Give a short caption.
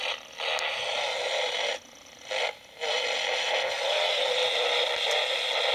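Homemade shortwave receiver with its FM-suppression antenna filter switched off: strong local FM broadcast stations break through by slope detection, heard from the set's speaker as a harsh, heavily distorted hiss.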